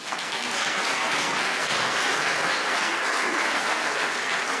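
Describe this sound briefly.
Congregation applauding.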